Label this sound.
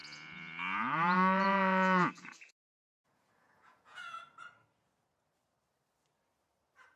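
farm animals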